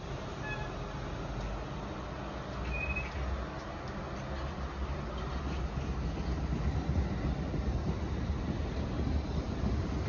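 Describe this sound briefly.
R32 subway train running past at close range, a loud, steady rumble of wheels on rail and running gear.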